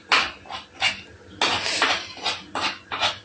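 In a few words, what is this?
spoon scraping wok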